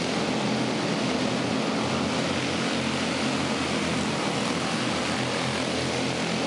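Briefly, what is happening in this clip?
Several quarter midget race cars' small single-cylinder Honda 160-class engines running together at racing speed, a continuous layered engine buzz inside a large hall.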